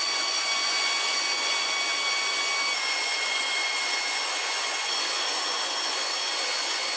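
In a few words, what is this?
power tool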